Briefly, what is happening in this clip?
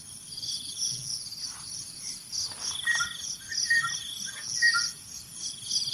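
Tropical forest insect chorus.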